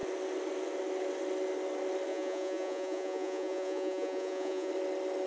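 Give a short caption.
Truck-mounted disinfectant mist cannon running, its fan blowing a steady hissing spray with a steady two-note hum.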